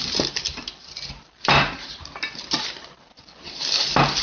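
A wooden rolling pin handled on a kitchen table: two sharp knocks, one a little under two seconds in and one about four seconds in, with light taps and rustling of dough and parchment between them.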